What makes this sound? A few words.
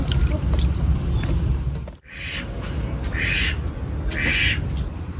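bird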